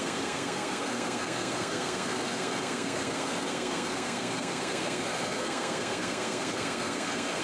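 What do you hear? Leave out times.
Web printing press running at speed: a loud, steady mechanical rush as the paper web feeds over the rollers, with faint steady tones in it.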